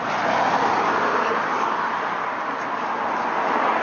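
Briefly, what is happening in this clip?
Street traffic: cars passing along a road, the noise swelling and fading as each goes by, broken by several abrupt cuts between clips.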